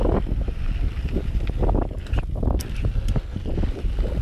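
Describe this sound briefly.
Mountain bike descending a dirt and gravel track at speed: wind buffeting the microphone, tyres on loose ground, and frequent clicks and rattles from the bike.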